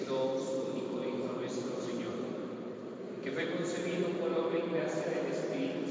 Chapinero Central, Bogotá, Colombia - Misa en la Catedral de Lourdes
Oraciones de domingo en la Iglesia de nuestra señora de Lourdes.
Cundinamarca, Colombia, 19 January 2014